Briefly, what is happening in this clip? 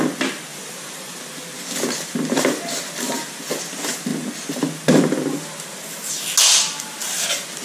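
Scattered handling sounds of tape and scissors being worked on a styrofoam growbox lid: short rustles, knocks and a few scraping strips.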